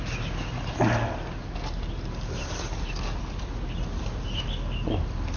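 A short high chirp that sweeps up and down just after the start, then a few fainter scattered chirps over a low steady background: small birds calling.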